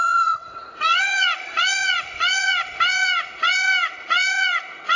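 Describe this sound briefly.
Male Indian peafowl calling loudly: one held call.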